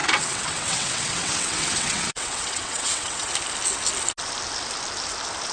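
Steady rain falling, a continuous even hiss that cuts out for an instant twice.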